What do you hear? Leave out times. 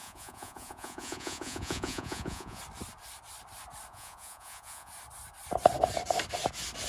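150-grit sandpaper wrapped on a flat wooden block, rubbed back and forth by hand over wood to level a patch that still sits a little high.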